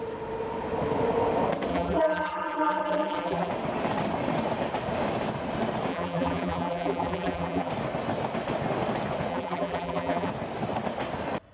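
Electric locomotive's horn: a long blast, then a lower, fuller note about two seconds in. Then an express train rushes past with a steady clatter of wheels over the rails, cutting off suddenly near the end.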